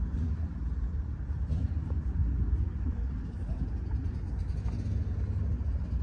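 A car's engine running with a steady low rumble.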